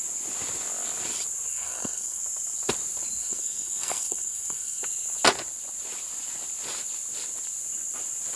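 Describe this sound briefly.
Insects droning steadily and high-pitched in the forest, with a few sharp cracks over it.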